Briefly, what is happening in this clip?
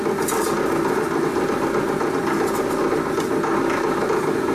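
A small electric power tool running steadily, with a constant hum and a rasping cut as it works balsa wood.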